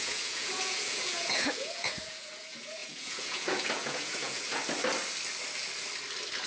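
Water sloshing and splashing as a plastic dipper scoops from a bucket and water is rubbed through a wet Pomeranian's coat, with a few sharp knocks and splashes.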